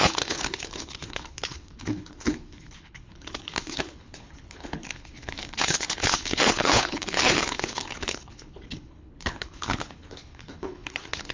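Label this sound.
cellophane wrapper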